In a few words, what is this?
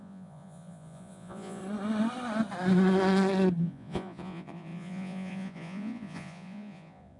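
rally car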